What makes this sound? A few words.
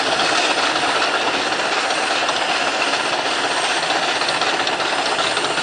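steam locomotive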